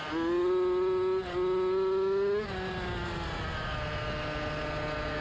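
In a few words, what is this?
RC car engine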